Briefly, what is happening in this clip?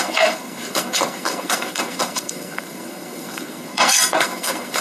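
Chef's knife rapidly mincing garlic on a cutting board, a quick run of even taps of the blade on the board.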